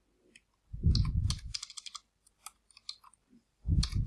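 Computer keyboard typing: a run of quick key clicks as rows of numbers are entered. Two brief low hums come about a second in and near the end, louder than the clicks.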